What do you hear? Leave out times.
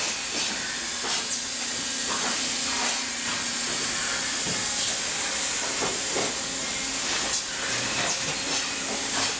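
Factory machinery running: a steady hiss with frequent clanks and clicks mixed in.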